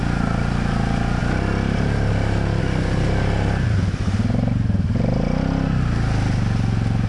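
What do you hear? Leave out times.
ATV engine running and revving as it drives through deep mud ruts and water, its pitch rising and falling with the throttle.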